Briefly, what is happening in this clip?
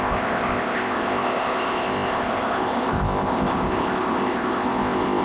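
Moped engines running at a steady speed, a constant buzzing hum whose pitch does not change.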